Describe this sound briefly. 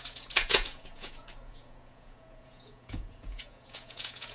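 A foil trading-card pack being torn open and its wrapper crinkled while the cards are handled.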